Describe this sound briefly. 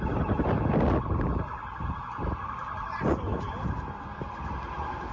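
Emergency vehicle siren sounding continuously, over the rumble of handling and wind noise from a phone microphone being carried while walking.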